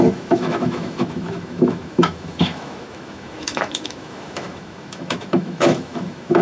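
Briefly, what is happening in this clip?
Hand screwdriver turning mounting screws into a sheet-metal monitor housing and panel.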